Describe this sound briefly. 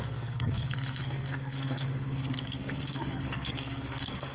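Footsteps on a gravel lane, a string of irregular soft crunches, over a steady low hum.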